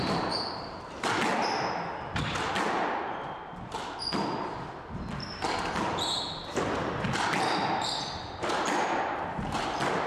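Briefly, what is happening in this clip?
A squash rally.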